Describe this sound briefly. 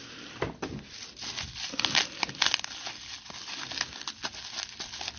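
Plastic bubble wrap crinkling and rustling as it is handled and unwrapped from around a bundle of cards.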